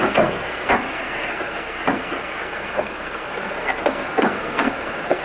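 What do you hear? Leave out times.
Steady hiss with irregular sharp clicks and clunks as glass oxygen helmets and their hoses are handled and fitted over a head.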